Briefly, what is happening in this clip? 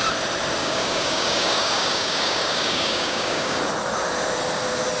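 Thorax hexacopter's six Multistar Elite 2204 2300KV brushless motors spinning Gemfan 5030 three-blade props in flight. They make a buzzing whine of several close pitches that waver, dip and rise again as the throttle changes. Under it runs a steady rushing hiss of air.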